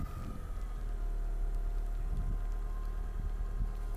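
Silver first-generation Mitsubishi Outlander's engine idling steadily, just started and held on the brake before pulling away.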